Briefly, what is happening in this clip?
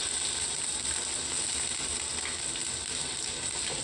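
Snakehead fish steaks sizzling in hot cooking oil in a nonstick frying pan, a steady crackle with many small pops.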